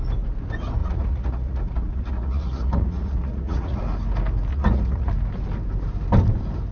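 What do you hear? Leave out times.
4WD driving on a rough outback gravel track, heard from a camera mounted on the outside of the vehicle.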